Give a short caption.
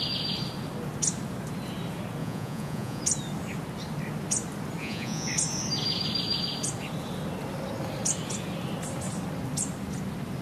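Birdsong.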